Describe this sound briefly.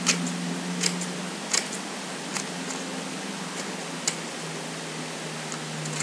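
Scissors snipping through thin paper.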